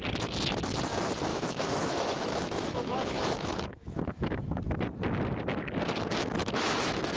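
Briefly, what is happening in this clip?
Strong wind blowing across the camera microphone, loud and gusting unevenly.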